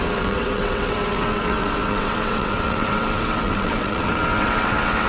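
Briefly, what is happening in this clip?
Sport motorcycle engine and exhaust heard from the rider's seat while cruising, with a steady note that creeps slowly up in pitch, over constant wind rush.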